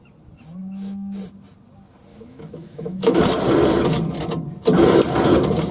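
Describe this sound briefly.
Small gas engine on a wheel-line irrigation mover being coaxed to start with starting fluid.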